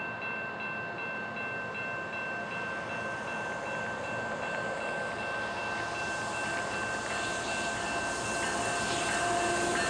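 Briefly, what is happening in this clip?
A warning bell rings steadily with a quick regular pulse, holding the same ringing tones throughout.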